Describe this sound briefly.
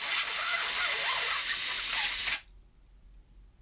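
Compressed-air blow gun blowing through the small holes of cleaned lawnmower carburetor parts to clear them.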